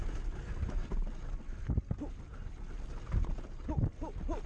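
Downhill mountain bike descending a rough dirt trail: wind on the microphone mixed with the rattle and clatter of the bike over the ground, with a hard knock about two seconds in. The rider says the bike's rear hub has failed and sounds horrible. Near the end come short voiced sounds from the rider.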